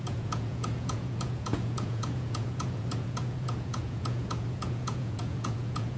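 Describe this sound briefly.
Vintage Lux (Keebler) Love Birds pendulette clock ticking, its wind-up movement running with quick, even ticks. The movement has been freshly cleaned, oiled and adjusted.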